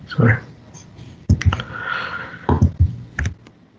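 Scattered sharp clicks, coming in close pairs in the second half, with brief faint murmurs, picked up by an open microphone on a video call. The sound drops to dead silence between them.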